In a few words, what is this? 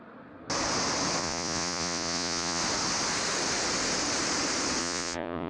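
jet aircraft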